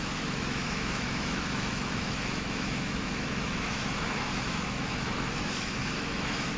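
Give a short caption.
An engine running steadily at constant speed, with a continuous hiss from the high-pressure water jet of a fire hose.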